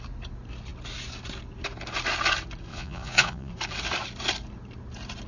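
Chewing fried battered shrimp, with several short crackly bursts of crunching and rustling from the paper-lined takeout box being handled, over a low steady hum.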